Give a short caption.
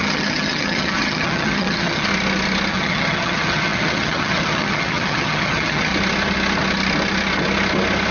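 Backhoe loader's diesel engine running steadily.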